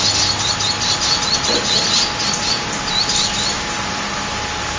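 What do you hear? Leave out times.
Barn swallows chirping.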